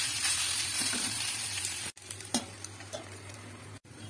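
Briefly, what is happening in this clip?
Banana fritters sizzling in oil on a cast-iron griddle.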